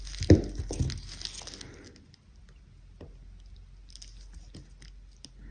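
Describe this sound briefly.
Small clicks and handling noises of watchmaker's tools, such as tweezers and a screwdriver, working on a watch movement on the bench.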